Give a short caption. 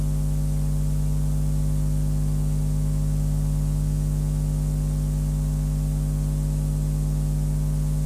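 Steady electrical mains hum with a faint hiss, unchanging throughout; no other sound is present.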